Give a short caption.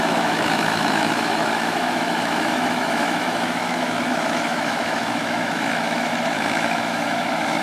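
Kubota tractor's diesel engine running steadily while it turns a rotary tiller through the flooded paddy mud.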